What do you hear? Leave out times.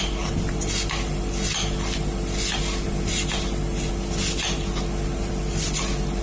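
Kitchen knife dicing a cucumber on a plastic cutting board: irregular taps of the blade striking the board.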